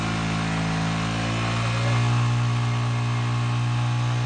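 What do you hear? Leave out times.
Honda 125 motorcycle's single-cylinder four-stroke engine running under load, its rear wheel driving a roller and long shaft that turns a flour mill.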